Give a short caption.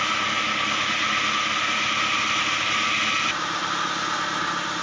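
Stationary diesel engine running steadily, driving a band sawmill, with a steady high whine over the engine's running.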